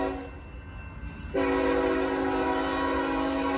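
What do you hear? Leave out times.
CSX freight locomotive's air horn sounding its grade-crossing signal.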